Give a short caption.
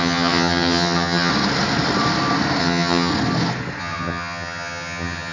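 Caterpillar compact track loader's diesel engine and tracks running as it pushes and spreads sand with its bucket.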